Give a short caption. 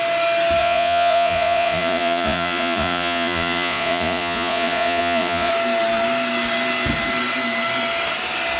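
Upright vacuum cleaner running on carpeted stairs: a steady high motor whine over a lower hum that wavers and dips as the head is worked over the treads.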